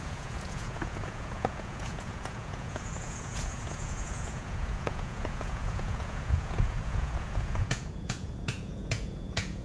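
Steady hiss of forest background with a few scattered small snaps as leafy branches and twigs are handled. About seven and a half seconds in comes a quick run of about seven sharp woody cracks, roughly three a second.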